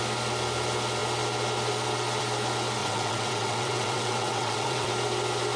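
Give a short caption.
Gear-head metal lathe running steadily at its lowest speed setting, 70 rpm on the dial: an even hum of motor and headstock gears.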